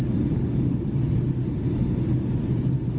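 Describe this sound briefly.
Steady cabin noise inside a Boeing 757-300 airliner climbing after takeoff: an even, loud low rumble of engines and airflow, with a steady low hum underneath.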